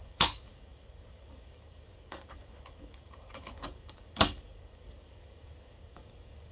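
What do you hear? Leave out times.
Blu-ray discs clicking onto the plastic centre hubs of a steelbook case.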